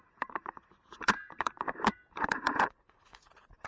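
Handling noise from a camera being pulled off its mount and moved by hand: a run of sharp clicks and scraping rubs close to the microphone, busiest in the middle and thinning out near the end.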